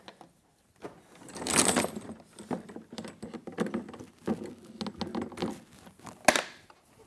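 Pilates reformer carriage being lifted and flipped over by hand: a handling rustle about one and a half seconds in, then clattering, knocking and jingling from its metal undercarriage hardware, with sharp clicks near the end.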